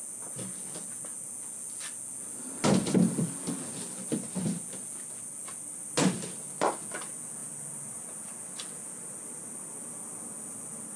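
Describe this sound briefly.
Gladius short sword chopping into heavy corrugated cardboard: about ten sharp whacks at irregular intervals, a few of them in quick pairs, over a steady high hiss of insects.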